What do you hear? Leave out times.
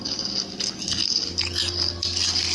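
Crunching and chewing of crisp snack chips (bim bim).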